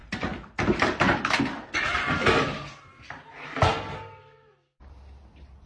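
Two cats scuffling on a bathroom floor: a quick run of thumps and knocks that lasts about four and a half seconds and then stops abruptly.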